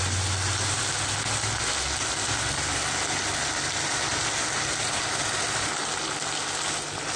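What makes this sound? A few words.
stir-frying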